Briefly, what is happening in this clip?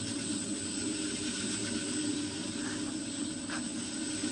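Walk-behind concrete floor grinder fitted with 100-grit metal diamonds, running steadily as it grinds a wet concrete slab.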